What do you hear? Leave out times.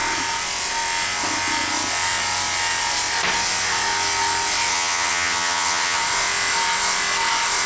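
A few sharp clicks.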